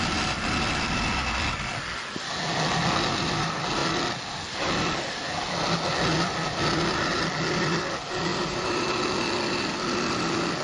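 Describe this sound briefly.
Jigsaw sawing a curve through thick hardwood, running steadily under load.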